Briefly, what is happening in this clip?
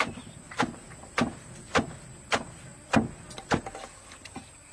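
Wooden pestle pounding shredded green papaya in a clay mortar, making papaya salad.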